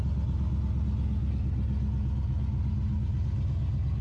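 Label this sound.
truck engine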